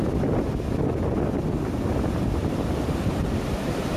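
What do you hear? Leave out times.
Surf breaking and washing up a sandy beach, with strong wind buffeting the microphone in a heavy low rumble.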